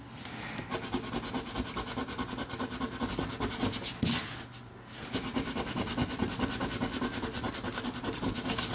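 Scratch-off lottery ticket being scratched, its coating scraped away in quick, even back-and-forth strokes. A single sharp click about three and a half seconds in, then a short pause before the scratching starts again.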